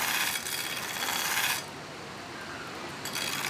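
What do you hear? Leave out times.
Belt grinder grinding a steel knife blade to a distal taper, the blade thinning gradually toward the tip.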